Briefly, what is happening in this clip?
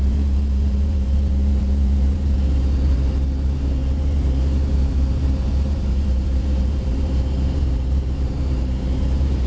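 Cabin noise of a Cessna 172SP in flight on approach: its Lycoming IO-360 four-cylinder engine and propeller droning steadily, with a deep hum under a few steady tones that drift slightly in pitch.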